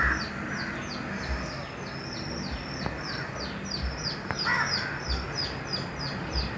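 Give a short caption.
Birds calling outdoors: a quick run of short, high chirps repeating all through, with several bouts of lower, harsher calls.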